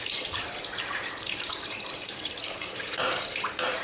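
A steady hiss like running water, then two short sprays from aerosol cans near the end, about half a second apart.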